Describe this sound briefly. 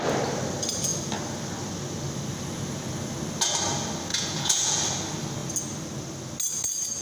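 Steel tongs and a submersible motor rotor clinking and knocking against the brazing machine's steel stand as the rotor is lifted out and another is set in place. A handful of sharp metallic clinks.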